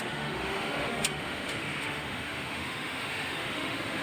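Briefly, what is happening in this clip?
Highway traffic passing: cars and trucks going by in a steady stream of road noise.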